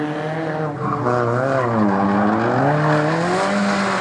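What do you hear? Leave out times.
A race car's engine revving hard and easing off again and again as it is driven flat out through a cone slalom, with its tyres squealing.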